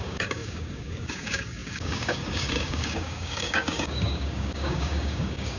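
Long metal ladle stirring in a large aluminium cooking pot, irregular scrapes and clinks of metal on metal, over a steady low hum.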